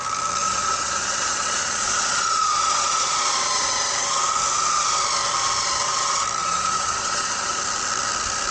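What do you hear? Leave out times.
A bench motor spins a steel wire wheel with a steady high whine. Several times a rifle barrel and action are pressed against the wheel: the whine dips in pitch and a scratchy brushing swells. This is carding the loosened converted rust off the steel before rust bluing.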